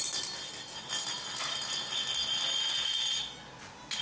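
Metal fruit-jar ring (canning jar band) clacking onto a tile floor and spinning on its edge. It makes a steady high metallic ringing rattle that grows louder and then stops suddenly about three and a half seconds in as the ring settles flat.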